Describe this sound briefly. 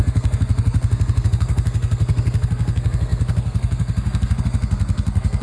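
A 1996 Honda FourTrax 300 ATV's air-cooled single-cylinder four-stroke engine idling steadily.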